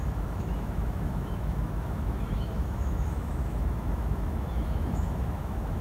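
Outdoor ambience: a steady low rumble with a few faint, brief high bird chirps scattered through it.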